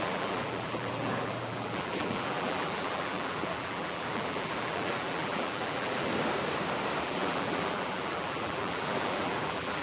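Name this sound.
waves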